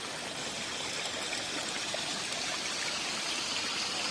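Steady rushing of flowing water, an even hiss with a few faint ticks in it.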